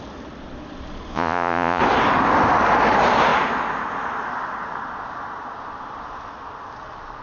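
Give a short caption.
Cars passing on a road, several swells of engine and tyre noise that rise and fade, over a steady low rumble.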